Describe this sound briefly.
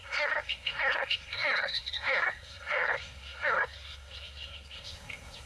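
Frogs croaking and birds calling at a lake.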